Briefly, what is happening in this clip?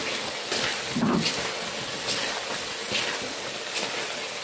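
Chicken pieces sizzling in hot masala in a kadhai, with a metal spoon scraping and clinking against the pan as they are stirred.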